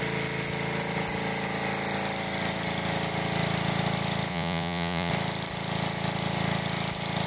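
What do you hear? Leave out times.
Gas-engine pressure washer running steadily under load, with the hiss of the high-pressure water jet striking concrete.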